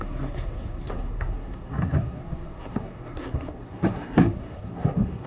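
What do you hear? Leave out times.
Scattered clicks and knocks from hands working the plastic mounting clamps of a Thule Motion XT XXL roof box on the car's roof bars.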